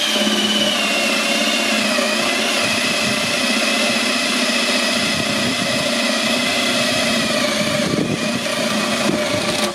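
Cordless drill boring a drain hole through the oak head of a half wine barrel. The motor runs steadily under load for about nine seconds, dipping slightly in pitch as the bit bites, then winds down. Irregular knocks follow near the end.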